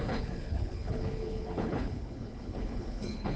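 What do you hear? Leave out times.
Kintetsu electric train running on the rails, heard from just behind the driver's cab.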